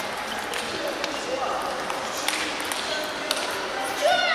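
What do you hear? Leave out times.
Table tennis ball clicking off the paddles and the table in rallies.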